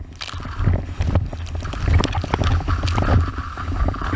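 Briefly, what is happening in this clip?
Windsurf board planing fast across chop, its hull slapping the water in many quick, irregular hits amid hissing spray, under heavy wind buffeting on the rig-mounted camera's microphone.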